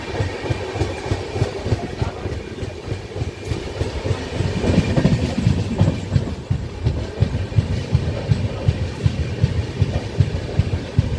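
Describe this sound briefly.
Gujarat Mail express train's wheels clattering over rail joints in a fast, regular rhythm, heard loud from an open coach doorway.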